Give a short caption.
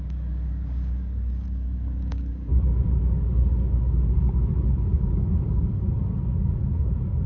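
Low, steady rumble of vehicle engines and road noise, changing abruptly several times as the scenes cut.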